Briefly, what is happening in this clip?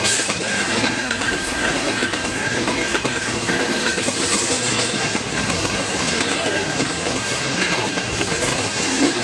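Freight train of double-stack container cars rolling steadily past at speed, wheels rumbling and clacking over the rails, with a thin high steady tone through most of it.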